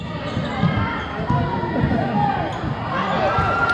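Basketball dribbled on a hardwood gym floor under a busy mix of players' and spectators' voices, with a few sharp bounces near the end. A held high-pitched tone starts about three seconds in.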